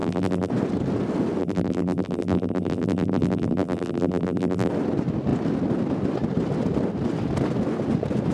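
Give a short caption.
Class 24 diesel locomotive's Sulzer engine working under power, heard from an open window of the coach behind it. Heavy wind buffets the microphone in a loud, steady rush.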